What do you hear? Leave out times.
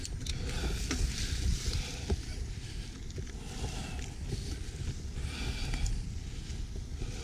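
Mountain bike riding over a leaf-covered dirt singletrack: a steady low rumble of tyres on the trail, with scattered sharp clicks and rattles from the bike.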